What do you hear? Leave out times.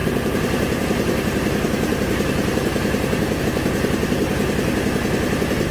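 Engine-driven rice milling machine running steadily while milling paddy.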